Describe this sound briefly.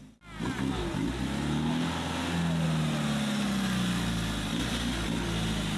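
Off-road trial buggy's engine revving up and down in repeated bursts as it climbs over dirt obstacles.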